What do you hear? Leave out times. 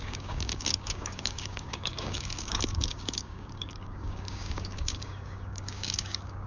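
Tree-climbing hardware clinking and rattling, with rope being handled: a quick run of sharp clicks and small metallic jangles over a steady low hum.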